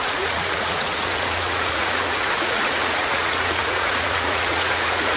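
Steady rush of a fast, riffled stream flowing around the wading angler.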